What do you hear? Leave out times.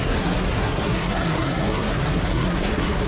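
Steady rushing of water, foaming as it flows into the channel, which the hikers think could be a SEPA aeration cascade.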